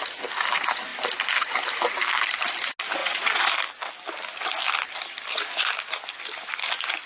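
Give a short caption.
Camel chewing a spiny prickly pear cactus pad close to the microphone: irregular wet crunching and smacking with sharp crackles as the pad is bitten and ground between its jaws.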